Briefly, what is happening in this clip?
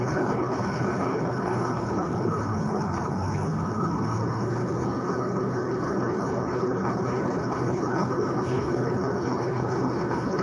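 Crawler rock drill rig running steadily while drilling into rock.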